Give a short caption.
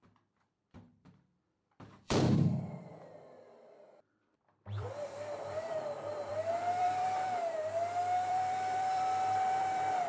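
A clear latex confetti balloon is squeezed with small rubbing squeaks.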